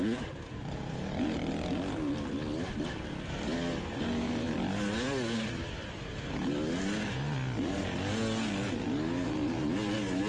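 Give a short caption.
Beta RR 300 single-cylinder two-stroke dirt bike engine, heard on board, revving up and down continuously as the throttle is opened and closed, with a few brief drops in revs.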